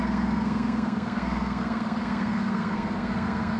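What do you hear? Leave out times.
Detroit Diesel 12V71TT two-stroke twin-turbo V12 diesel running steadily at a fast idle, with a high whine over the engine note.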